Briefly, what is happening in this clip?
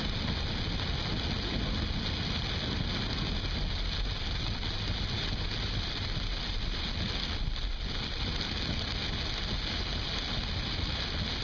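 Car driving through torrential rain and flooded streets, heard from inside the cabin: a steady, loud rush of rain and water spray.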